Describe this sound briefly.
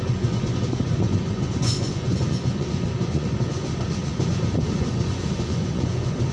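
Passenger train coach running along the line, heard through its open door: a steady low rumble of wheels on the rails.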